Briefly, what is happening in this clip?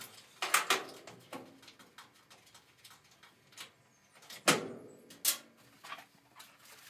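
Knocks, clicks and clatter of a classic Mini Clubman's old steel boot lid being worked loose and lifted off the car, with several runs of rapid clicking.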